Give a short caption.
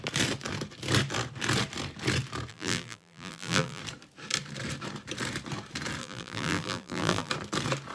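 Knife sawing through the crisp crust of a freshly baked no-knead country loaf: a quick, irregular run of crunching, crackling and scraping strokes.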